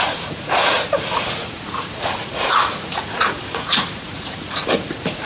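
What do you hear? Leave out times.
A person chewing food noisily with the mouth open: an irregular run of short, wet chewing and lip noises.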